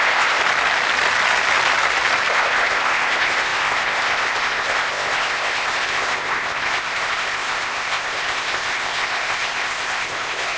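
Studio audience applauding, a dense and steady clapping.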